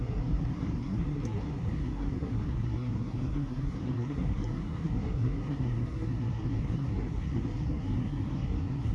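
Steady low rumble of engine and airflow noise inside the cabin of an Airbus A320 descending on approach, heard from a window seat beside the engine.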